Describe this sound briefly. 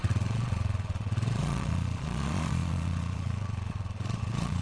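Royal Enfield Classic's single-cylinder engine running through its stock exhaust silencer: the standard exhaust note. It is a loud, pulsing thump, with the revs rising and falling a few times.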